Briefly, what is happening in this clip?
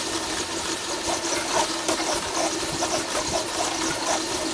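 Large-nozzle 3D printer running, its motors giving a steady whine with rapid, irregular ticking as the print head moves and extrudes plastic.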